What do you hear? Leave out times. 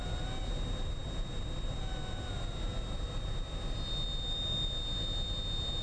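Outer tail feather (R5) of a male Anna's hummingbird fluttering in a wind tunnel's airflow, giving a steady high-pitched tone over the rush of the tunnel air.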